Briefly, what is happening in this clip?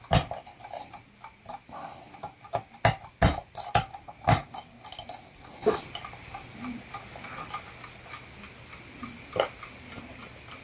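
Small clicks and taps of a screwdriver and metal parts being worked on the back of a key-wind alarm clock's case.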